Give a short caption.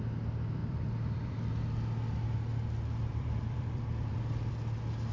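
Cabin noise of a Piper Dakota in flight: its Lycoming six-cylinder engine and propeller make a steady low drone, with air rushing past the airframe.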